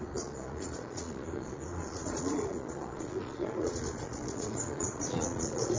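A small caged songbird (a sibito) singing very high, rapid chirps and trills in quick runs, denser and fuller from about three and a half seconds in.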